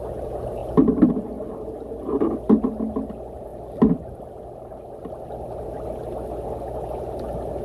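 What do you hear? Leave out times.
Air bubbling up through water from a homemade PVC pipe diffuser fed by a small air pump: a steady bubbling and gurgling with a low hum underneath.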